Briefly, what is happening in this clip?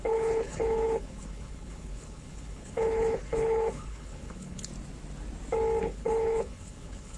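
Mobile phone ringback tone on speakerphone.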